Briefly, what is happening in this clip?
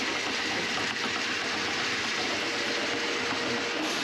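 Drain-cleaning machine running steadily as it clears a kitchen drain line clogged with grease.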